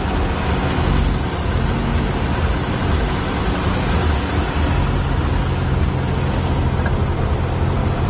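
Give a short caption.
Off-road vehicle engine running steadily at low crawling speed on a dirt trail, as a low hum.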